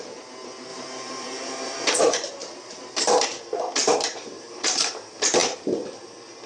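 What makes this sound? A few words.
toy blaster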